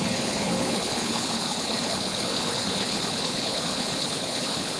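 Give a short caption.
Jumbo-roll paper slitting and rewinding machine running steadily, a continuous mechanical hum and hiss with a faint high whine.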